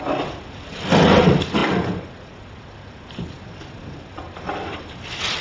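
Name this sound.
ruler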